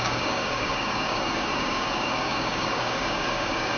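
ENCO 9x20 belt-driven bench lathe running under power: a steady whir of motor, belt drive and gearing with a faint high whine. A single light click about a quarter second in.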